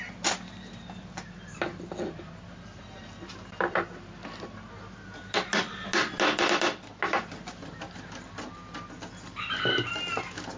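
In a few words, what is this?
mallet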